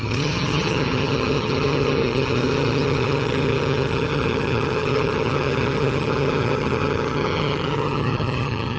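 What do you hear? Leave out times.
Mahindra tractor's diesel engine running as it drives through mud.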